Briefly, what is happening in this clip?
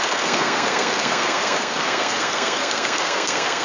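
Gentle, steady rain falling, an even hiss with occasional sharper single drop ticks.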